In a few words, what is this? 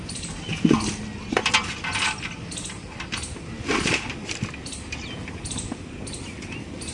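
bird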